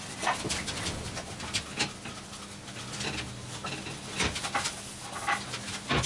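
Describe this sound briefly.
Scattered light knocks and clicks from a painter moving about a spray booth and handling parts.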